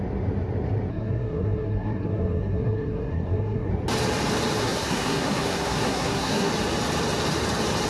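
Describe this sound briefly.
Tractor engine droning steadily, heard from inside the cab.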